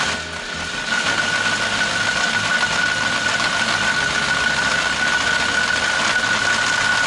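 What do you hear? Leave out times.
Electric drill running steadily, its bit boring the oil-return hole through a Mazda Miata's oil pan, with a constant high whine.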